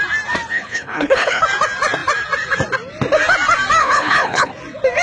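Several people laughing hard in quick, repeated bursts, with a few sharp knocks in between.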